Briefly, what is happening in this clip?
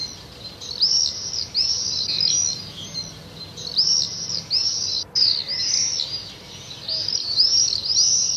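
A flock of swifts screaming in flight.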